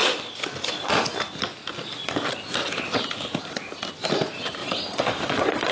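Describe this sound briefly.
Cardboard box opened by hand and a clear plastic blister pack slid out.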